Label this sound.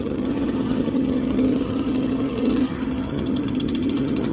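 dirt bike engine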